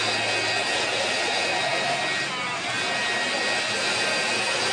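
Handheld craft heat tool blowing steadily, with a low motor hum, drying the stencilled texture paste on a paper tag. Its noise dips slightly about halfway through.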